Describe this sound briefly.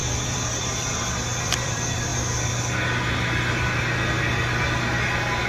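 Old Broan ceiling exhaust fan running loud, a steady rush of air over a low motor hum and a thin whine.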